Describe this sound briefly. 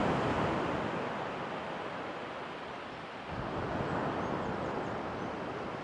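Surf washing onto a sandy beach.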